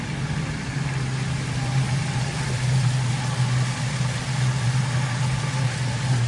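A vehicle's engine running steadily at one even pitch as it travels, over a constant hiss.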